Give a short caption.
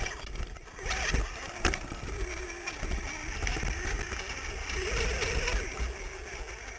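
Dual brushed electric motors and geared drivetrain of an RC rock crawler whining and straining as it climbs over rocks, heard from a camera mounted on the chassis, with a heavy low rumble of the chassis jolting on the rocks. The sound cuts out sharply for a moment several times.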